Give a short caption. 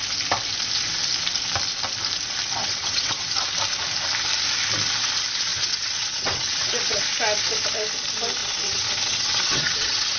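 Trout frying in hot oil in a pan: a steady sizzle, with a few sharp clicks and crackles now and then.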